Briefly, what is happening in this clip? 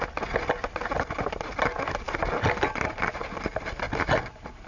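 Rubbing, jostling noise from an action camera strapped to a walking Siberian husky's back, with the patter of its paws on the trail.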